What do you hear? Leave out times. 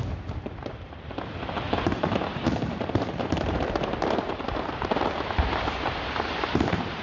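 Fireworks display: dense crackling from crackle-star shells.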